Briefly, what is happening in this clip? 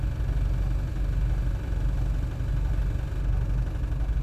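Highway coach's diesel engine idling while the bus stands still, a steady low rumble heard from inside the passenger cabin.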